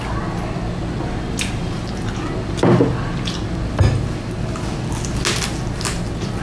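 Eating sounds of a person eating fried field rat with chopsticks: soft wet chewing and a handful of sharp clicks and knocks of chopsticks and a small dipping bowl, the loudest knocks about three and four seconds in.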